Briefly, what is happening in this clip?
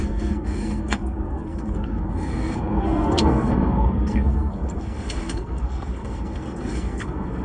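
Eating sounds: chewing, with a few short clicks and scrapes of a fork against a takeaway container, over a steady low rumble inside a parked car.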